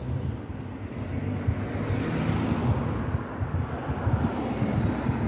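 Road traffic: a motor vehicle's engine running and its tyres hissing on the road, growing louder about halfway through.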